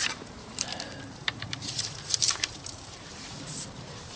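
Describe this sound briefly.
Ramrod sliding and scraping in the barrel of a flintlock longrifle during loading.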